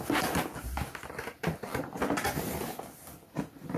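Cardboard product box being handled and opened by hand: irregular rustling and scraping of cardboard with scattered knocks and clicks, the sharpest knock near the start.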